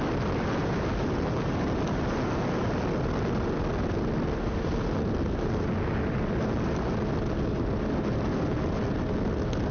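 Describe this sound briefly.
Suzuki Hayabusa's inline-four engine pulling hard.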